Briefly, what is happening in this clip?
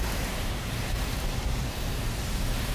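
Steady hiss of water spraying from a leaking garden hose connection.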